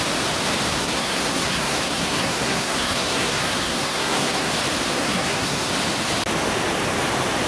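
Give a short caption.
Mountain waterfall plunging into a rock pool: a loud, steady rush of falling water.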